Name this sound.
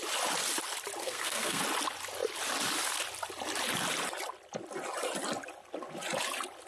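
wading footsteps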